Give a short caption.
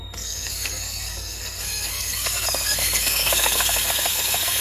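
Small electric motor of a scale-model super seeder whining as it drives the plastic disc rotor into hard-packed dirt, with a fast rattling clatter as the machine vibrates heavily on the hard ground.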